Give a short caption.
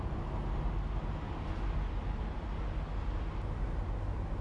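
Semi-truck diesel engine idling at a fuel island: a steady low rumble.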